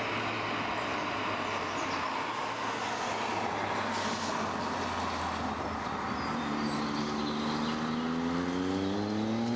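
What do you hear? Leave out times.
Traffic on the road: a motor vehicle's engine accelerating.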